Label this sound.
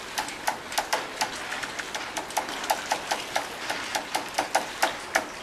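winch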